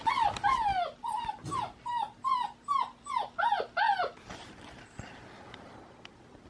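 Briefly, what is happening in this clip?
Puppy whining in a rapid run of short, high whines that each fall in pitch.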